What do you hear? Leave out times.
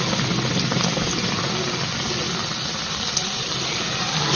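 Batter-coated potato slices deep-frying in hot oil: a steady bubbling sizzle with fine crackles.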